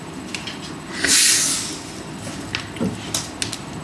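Plastic fizzy-drink bottle's screw cap twisted open, releasing a short hiss of escaping gas about a second in, followed by a few light plastic clicks and taps as the bottle is handled.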